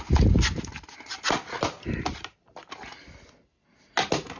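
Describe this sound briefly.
Plastic DVD case handled on a wooden table: groups of sharp clicks and knocks as it is set down, turned and snapped open.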